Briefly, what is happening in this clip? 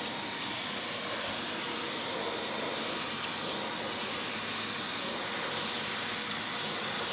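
Eureka NEU180B Power Speed upright vacuum running steadily through its hose and stair tool, sucking ground-in dust and dirt out of carpeted stairs. The motor holds an even rush with a steady high whine over it.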